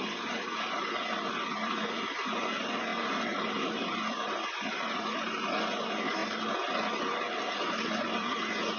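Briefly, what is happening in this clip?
Quorn tool and cutter grinder running.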